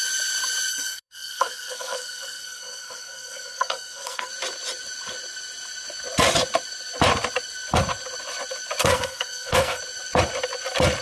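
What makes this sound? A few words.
knocking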